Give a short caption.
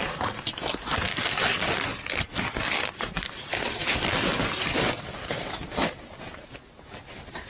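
Handling noise as a winter tent's door is fitted: irregular scraping and rustling with scattered sharp clicks, stopping and starting in short spells.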